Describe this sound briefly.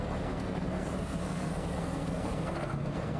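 Liebherr R 944 C crawler excavator's diesel engine running steadily under load.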